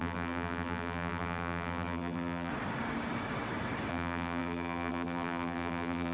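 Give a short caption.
Shinkansen trains running through an underground station: an arriving train's motors whine down in pitch as it slows to a stop, over a steady rumble.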